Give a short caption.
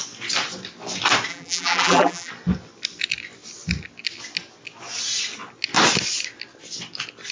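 Kittens crunching dry kibble.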